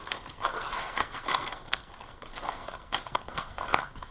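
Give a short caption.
A leather clutch and its metal chain strap being handled: rustling with scattered small clicks of metal hardware as the strap ends are fastened to the bag.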